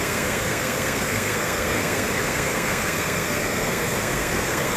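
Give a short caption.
Muddy floodwater from a river in spate rushing over a concrete road, a steady loud rush of water.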